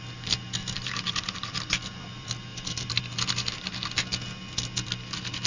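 Many small, quick clicks and taps from hands working a screwdriver and handling the laptop's hard drive, over a low steady hum.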